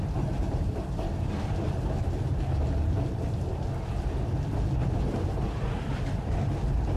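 Loaded freight wagons stacked with eucalyptus logs rolling past with a steady low rumble, in heavy rain.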